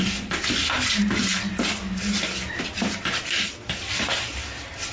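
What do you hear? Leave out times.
A utensil stirring a moist spice paste in a plastic bowl: irregular soft scrapes and clicks against the bowl, over a faint steady hum.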